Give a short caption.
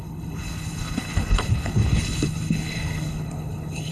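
Steady low hum on a bass boat, with a few knocks and clicks on the deck from handling while a small smallmouth bass is reeled in.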